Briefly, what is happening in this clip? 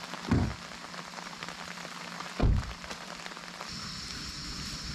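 Steady rain falling.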